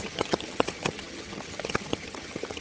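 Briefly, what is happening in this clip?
Steady rain falling, with many single drops heard as sharp irregular ticks over an even hiss.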